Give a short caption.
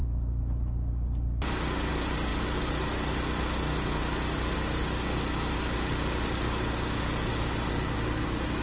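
Steady low mechanical hum with several constant drone tones.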